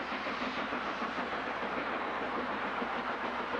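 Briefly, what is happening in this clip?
BR Standard Class 4 4-6-0 steam locomotive 75078 working a passenger train, its exhaust beating steadily and rapidly as it approaches.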